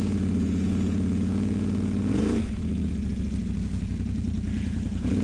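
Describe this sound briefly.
Can-Am Outlander XMR 850 ATV's V-twin engine running under throttle close by. Its pitch rises and falls a few times.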